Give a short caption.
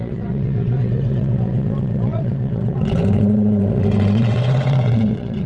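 A first-generation Ford GT's V8 idling with a deep, even beat and blipped up in two spells of revs.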